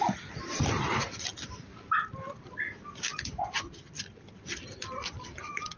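Young raccoons chewing dried treats, faint and irregular clicking and rustling, with several short high squeaks scattered through.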